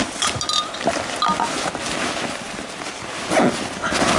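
Handling noise from a nylon backpack as gear is taken out and set down: rustling fabric with a few sharp clicks and clinks, the loudest about half a second and one and a half seconds in.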